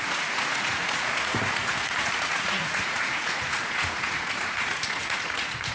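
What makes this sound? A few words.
audience applause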